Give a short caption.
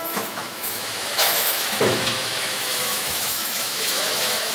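A few light clinks of a small spoon against a glass as milk is spooned in, over a steady background hiss.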